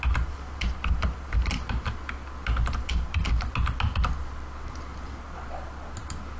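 Computer keyboard being typed on, a quick run of keystrokes for about five seconds that then stops, with a couple of clicks near the end.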